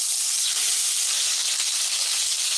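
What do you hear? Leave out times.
Pieces of chicken thigh searing in hot oil in a frying pan.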